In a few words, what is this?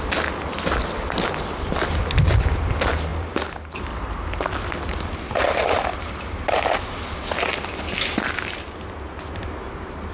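footsteps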